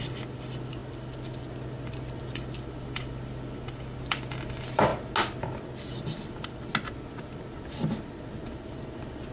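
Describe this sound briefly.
Scattered sharp clicks and light scraping as a pry pick is worked along the seam of a smartphone's case, its clips popping loose.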